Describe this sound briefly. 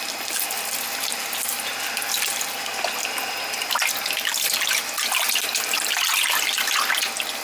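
Hands working a skein of salmon roe in a basin of water to separate the eggs: irregular bursts of small splashes and drips as the roe is squeezed and rubbed under water.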